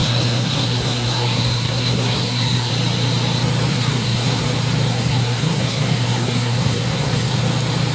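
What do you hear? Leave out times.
TIG welding on a steel roll-cage tube: a steady electric buzz with hiss from the arc.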